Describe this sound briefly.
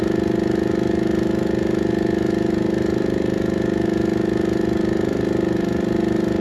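16mm film projector running: a steady mechanical whir with a fast, even flutter underneath, unchanging throughout.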